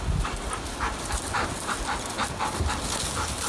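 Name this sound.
dog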